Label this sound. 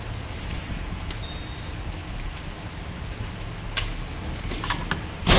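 impact wrench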